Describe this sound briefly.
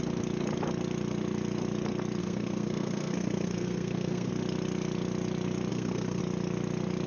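Narrow wooden river boat's engine running steadily at cruising speed, with water rushing along the hull.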